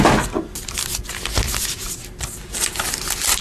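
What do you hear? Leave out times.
Box and foil packs of Panini Unparalleled football trading cards being opened by hand: wrappers crinkling and tearing in several spells, with sharp clicks and taps of handling in between.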